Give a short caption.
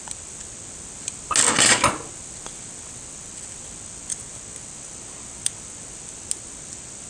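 Small metal lock parts and picking tools handled over a table.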